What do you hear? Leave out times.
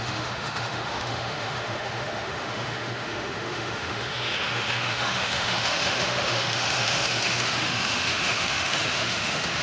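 Model steam locomotive and its passenger cars rolling along the layout track, a steady running noise with a low hum.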